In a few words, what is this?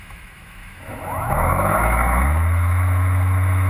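model aircraft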